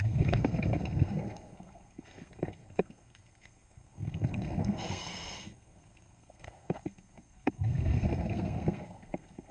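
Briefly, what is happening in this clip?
Scuba diver breathing through a regulator underwater: a short hiss on each inhale.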